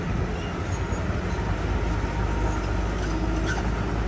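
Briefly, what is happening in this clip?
Heavy earthmoving machinery running steadily with a deep diesel engine sound, with occasional light knocks and clanks.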